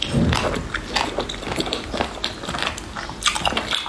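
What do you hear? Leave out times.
Close-miked mouth sounds of eating marinated snails: wet sucking of the meat from the shells, chewing, and many sharp clicks and crunches, with a few longer slurps.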